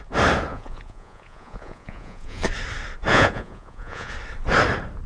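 A person breathing heavily close to the microphone: several loud breaths with short pauses between them.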